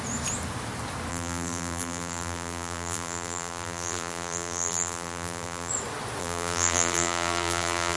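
Small birds chirping faintly in the background, a scatter of short, high-pitched notes with quick little glides, over a low steady outdoor rumble. Near the end a steady, evenly pitched hum comes in.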